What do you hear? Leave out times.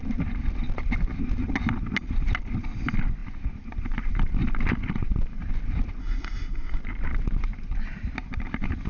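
Mountain bike rolling fast over a bumpy dirt singletrack, picked up by a GoPro camera.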